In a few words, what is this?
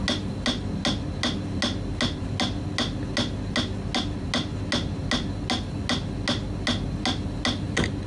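metronome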